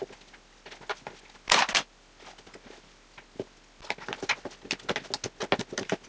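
Hands kneading soft, sticky yeast dough in a plastic bowl: a patter of short squishes and slaps, with a louder burst about one and a half seconds in and a quick run of them in the second half.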